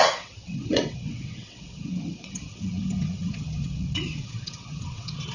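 A metal slotted ladle clatters against a plate as fried gulab jamun balls are tipped off it. There is a loud clatter at the start and a sharp knock about a second in, then light scattered ticks.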